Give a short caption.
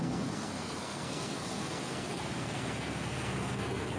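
Traffic on a wet street: engines running at low speed.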